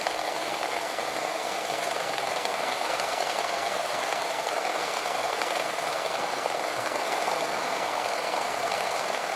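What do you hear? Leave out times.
Steady engine noise of vehicles moving slowly along a road, holding an even level with no sudden events.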